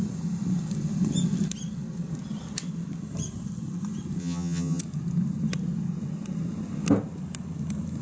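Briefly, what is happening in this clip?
Wood fire burning in a makeshift metal stove under a pan.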